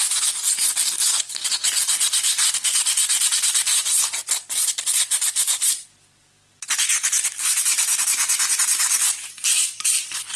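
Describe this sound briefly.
Sandpaper scraped rapidly back and forth over a small cast-cement pot, smoothing the cured cement after the can mould has been cut away.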